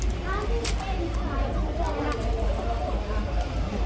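Background voices of a busy fast-food restaurant over a low steady hum, with a few short crinkles from a torn sauce sachet and a paper fries bag, the sharpest about a second in.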